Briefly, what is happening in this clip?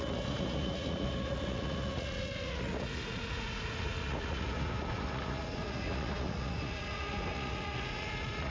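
HobbyZone AeroScout RC plane's electric motor and propeller whining in flight.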